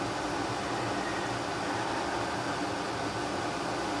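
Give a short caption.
Steady, even whooshing noise of running air, as from a fan, with faint steady hum tones under it.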